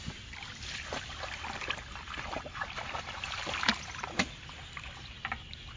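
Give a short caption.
Someone wading through a flooded rice paddy: irregular splashes and trickling water, with rice leaves brushing past.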